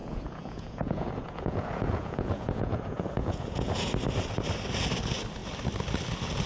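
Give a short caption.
Ground fireworks going off: a run of sharp pops and crackles at irregular intervals.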